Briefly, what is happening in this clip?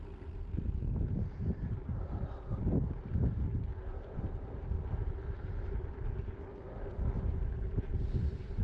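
Bicycle riding on asphalt: tyre and road noise with wind buffeting the handlebar-mounted microphone.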